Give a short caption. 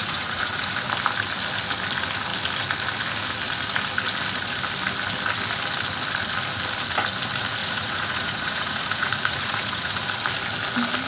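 Masala-coated chicken pieces frying in hot oil in a pan: a steady sizzle with scattered sharp pops and crackles.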